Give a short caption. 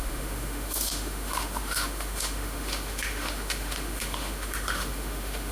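Close-up crunching and chewing of raw sour green mango dipped in sweet fish-sauce dip.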